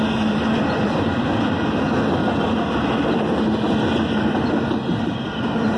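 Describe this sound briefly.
Double-stack intermodal freight train cars rolling past, with the steady rumble and rattle of steel wheels on the rails and a constant low hum running through it.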